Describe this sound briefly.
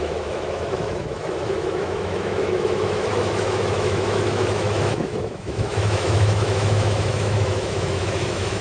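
Motorboat under way: a steady low engine hum under wind on the microphone and rushing water.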